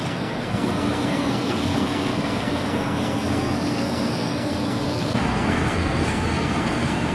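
Steady outdoor downtown street ambience: a low rumble of traffic mixed with wind noise. The sound shifts to a deeper rumble with less hiss about five seconds in.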